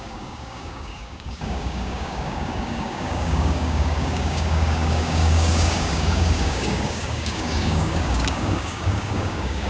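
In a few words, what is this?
vehicle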